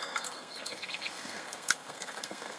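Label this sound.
bird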